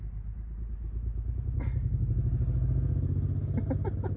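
A motor vehicle's engine running, a low pulsing rumble that grows louder about a second in and then holds.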